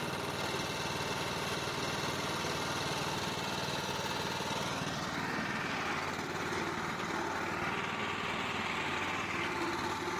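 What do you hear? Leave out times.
Small petrol engine of a Wagner HC960 hydraulic airless paint sprayer running steadily.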